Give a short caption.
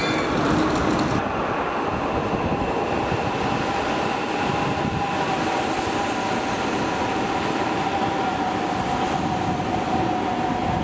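ICE 3 high-speed electric train running into a station and slowing.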